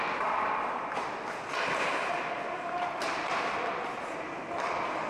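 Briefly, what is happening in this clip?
Hockey pucks and sticks cracking against the rink boards and ice, a string of sharp knocks at irregular intervals, each ringing briefly in the echo of the arena.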